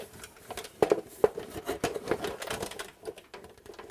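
Irregular clicks and knocks of a polished aluminum breastplate and its buckles as the leather straps are pulled tight and fastened on the wearer.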